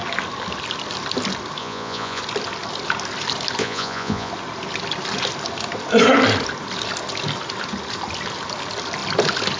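Cold water running and trickling steadily as soap is rinsed out of a canvasback duck skin's feathers, with one brief louder burst about six seconds in.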